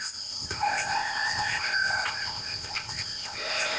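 A rooster crowing faintly in the distance, one drawn-out call starting about a second in, over a steady high hiss.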